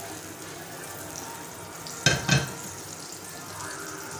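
Butter melting and sizzling in a nonstick kadai over a gas flame, a steady soft crackle of frying. Just over two seconds in come two sharp knocks, a quarter of a second apart.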